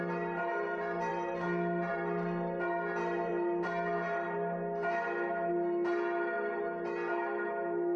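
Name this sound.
church bells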